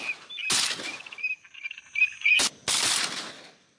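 Shotgun shots at flying ducks: one about two-thirds of a second in, then a quick pair around two and a half to three seconds in, each with a short echoing tail.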